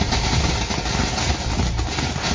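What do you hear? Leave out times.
LF Fireworks Mount Makiling ground fountain firework burning, spraying sparks with a steady hiss and dense crackling.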